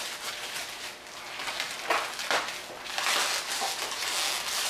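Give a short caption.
Plastic packaging wrap rustling and crinkling as a new door panel is handled and pulled from its wrapping.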